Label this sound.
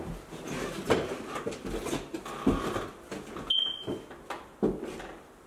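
footsteps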